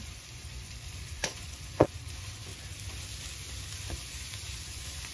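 Fried rice with egg and mixed vegetables sizzling steadily in a nonstick frying pan over a gas burner while a spatula stirs it. A couple of sharp knocks come about one and a half and two seconds in, the second the loudest, and a lighter one near four seconds.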